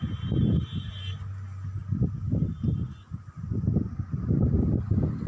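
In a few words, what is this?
truck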